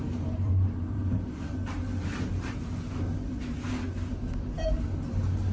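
Dover traction elevator, modernized by thyssenkrupp: the cab doors close with a thump about a second in, then the car runs with a steady low hum as it travels down.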